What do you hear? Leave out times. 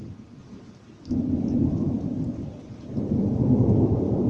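Thunder.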